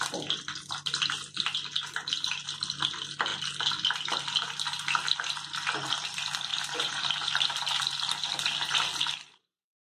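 Wet whole tomatoes sizzling in a hot non-stick kadai on a gas burner, a steady crackling hiss with a few soft knocks as each tomato is set into the pan. The sound cuts off suddenly near the end.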